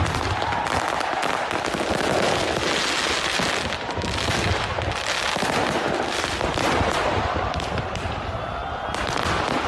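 Ground-launched fireworks firing continuously: a dense crackling of many sharp pops and bursts, thinning slightly near the end.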